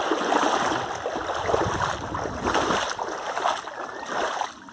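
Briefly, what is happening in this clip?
Footsteps wading through shallow river water, splashing and sloshing in uneven surges.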